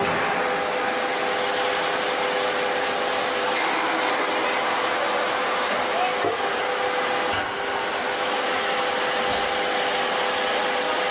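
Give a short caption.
Large hydraulic forging press running on a red-hot forging.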